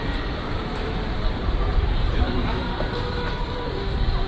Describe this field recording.
Walking through the different neighborhoods and shops area, Traffic Sound